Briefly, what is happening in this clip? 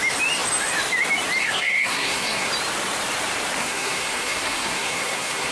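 Outdoor ambience.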